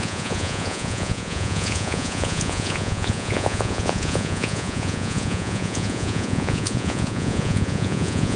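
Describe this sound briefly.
Steady rain falling on a shallow puddle and wet ground, with many individual drops ticking on the water.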